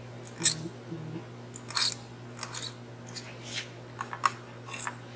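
Quill pen's metal nib scratching across glass in about ten short strokes as fine lines of enamel are pulled, over a faint steady hum.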